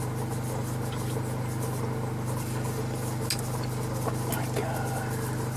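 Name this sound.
background hum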